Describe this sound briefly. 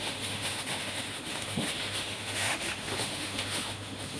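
Black plastic parcel wrapping rustling and crinkling as it is pulled and picked open by hand, with irregular sharp crackles.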